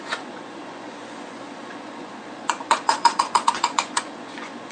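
Metal measuring spoon tapped rapidly against the rim of a glass mason jar, a quick run of about a dozen ringing clinks in under two seconds, knocking dry chocolate pudding powder off the spoon.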